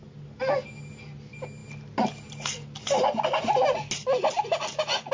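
Baby laughing in quick, rapid bursts, starting about two and a half seconds in.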